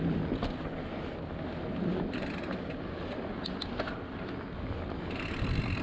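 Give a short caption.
Mountain bike being ridden along a dirt trail: tyres rolling and the bike rattling over bumps, with a few sharp knocks.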